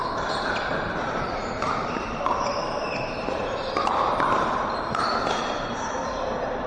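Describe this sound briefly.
Pickleball rally.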